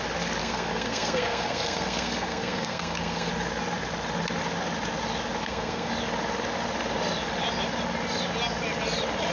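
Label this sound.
motorboat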